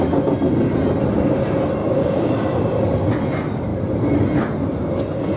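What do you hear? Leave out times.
Double-stack intermodal freight cars rolling past: a steady rumble and clatter of steel wheels over the rails, with brief high-pitched wheel squeals now and then.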